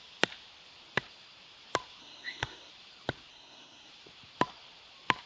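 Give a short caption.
Repeated sharp chopping strikes of a hand tool.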